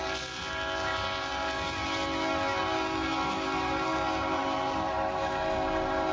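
A vehicle horn held in one long, steady blast of several tones at once, over a low rumble.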